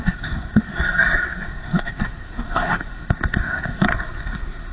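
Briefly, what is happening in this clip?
Hiker's footsteps on a dirt trail with rustling of carried gear, heard through a body-worn camera.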